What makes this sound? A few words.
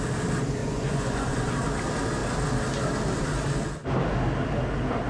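train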